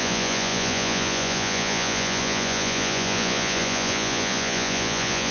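Fast river water rushing over rapids: a steady, even wash of noise with no breaks, and a steady high-pitched whine over it.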